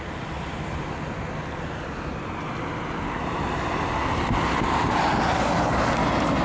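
A road vehicle driving past, its tyre and engine noise building over a few seconds to a peak about four and a half to five and a half seconds in and then easing off, with a few sharp knocks near the loudest point.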